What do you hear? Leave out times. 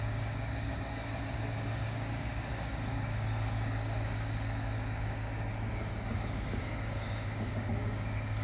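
Adelaide 3000-class diesel railcars running at the platform with a steady low engine drone.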